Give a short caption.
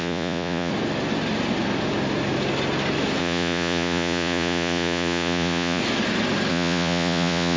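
Engine of a GrainBelt portable belt conveyor running steadily under load while it loads grain.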